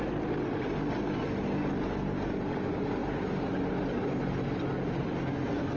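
A pair of CH-53E Super Stallion heavy-lift helicopters flying past, their rotors and turbines making a loud, steady drone.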